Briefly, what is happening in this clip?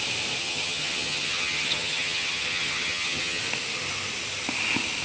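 Puran poli (stuffed sweet flatbread) sizzling on a hot oiled nonstick tawa, a steady soft hiss of oil and escaping steam as the flatbread puffs up. A few light ticks of the spatula against the pan come through.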